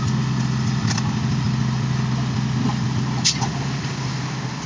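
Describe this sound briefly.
Hino dump truck's diesel engine running steadily while its hydraulic hoist tips the loaded dump body.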